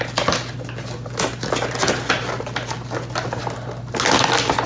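Crinkling and rustling of a small L.O.L. Surprise packaging wrapper as it is opened and unfolded by hand, with a louder patch of crinkling about three and a half seconds in.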